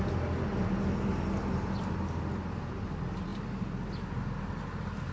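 Steady low hum of an engine running, a little louder in the first half, with faint short high chirps about once a second.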